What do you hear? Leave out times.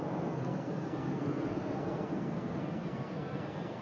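Four-engined Douglas DC-8-63 jet on final approach, its Pratt & Whitney JT3D turbofans giving a steady rushing roar that swells as the plane nears.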